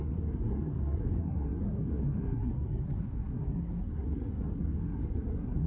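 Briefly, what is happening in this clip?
Cabin noise of a Boeing 737-900 taxiing at idle thrust, heard from a window seat over the wing: the CFM56-7B turbofans give a steady low rumble with a steady hum, with no spool-up.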